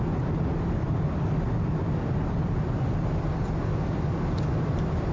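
Steady cabin noise of a Boeing 747-400 airliner in flight: engine and airflow noise making a loud, even rumble, heaviest in the bass.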